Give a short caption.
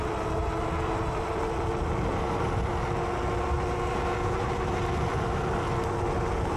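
Bafang BBSHD mid-drive e-bike motor whining under power.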